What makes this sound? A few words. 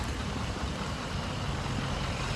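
truck engine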